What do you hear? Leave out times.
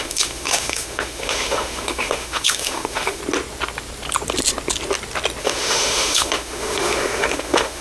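Close-miked chewing of crispy breaded fried chicken wings: many sharp, irregular crunches of the fried crust between the teeth.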